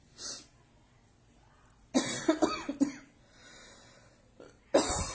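A woman coughing: a fit of several coughs about two seconds in and another starting near the end. She is unwell.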